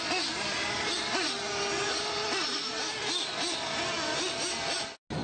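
Small nitro engine of a 1/8-scale RC buggy being driven hard, its high-pitched note rising and falling again and again as the throttle is blipped through the corners. The sound cuts out briefly near the end.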